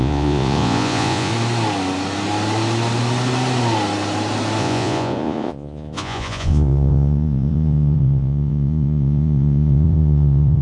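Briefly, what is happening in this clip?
Ford Bronco with its factory exhaust starting and idling.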